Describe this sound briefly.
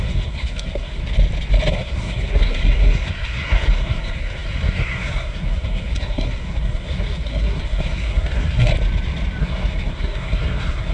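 Bicycle ride heard from a handlebar-mounted camera, played back at 150% speed: steady wind buffeting on the microphone and rumble from the ride.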